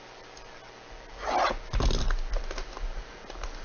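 Shiny trading card pack wrapper being torn open by hand: one crinkling rip of about a second near the middle, then a few short sharp crackles of the wrapper near the end.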